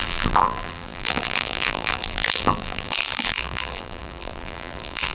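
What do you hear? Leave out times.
A fork and small ceramic bowls clinking and knocking on a stone countertop and a plastic cutting board, mixed with the crackle of a plastic berry clamshell being handled. The clinks and rustles come irregularly.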